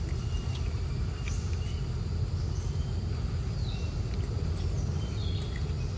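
A steady low rumble, with faint, scattered bird chirps above it, one of them a short falling call about three and a half seconds in.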